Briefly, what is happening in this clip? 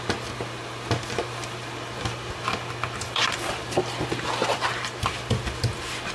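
Fingertips patting and pressing a sheet of thick craft card soaked with glycerine and water, working the liquid into it: faint, irregular light taps and small wet clicks, a few louder ones among them.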